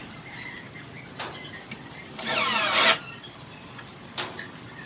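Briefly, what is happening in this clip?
A few sharp knocks and clunks from handling the wooden door and the steel hanger strap on its edge.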